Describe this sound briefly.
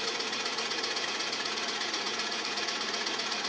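Film projector running with a steady, unchanging mechanical clatter as the old silent home movie is played back.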